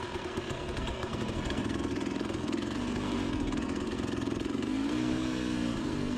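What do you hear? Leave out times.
A Husqvarna 300 TE's single-cylinder two-stroke dirt bike engine, ridden with the throttle working, its revs continually rising and falling, with several sharp swoops in pitch.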